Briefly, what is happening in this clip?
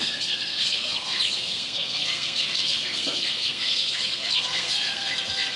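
Steady, high-pitched insect chorus, with scattered bird calls and whistles over it, some gliding up or down.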